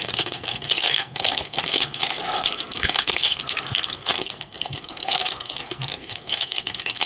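Foil wrapper of a Pokémon card booster pack crinkling and being torn open by hand: a faint, irregular run of small crackles and clicks.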